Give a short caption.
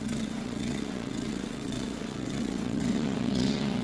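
Air-cooled, pull-start petrol engine of a DACK SMP 13/85 bandsaw mill running steadily just after starting, with the choke now off; it runs smooth.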